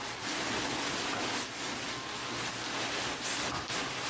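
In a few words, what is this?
inflatable costume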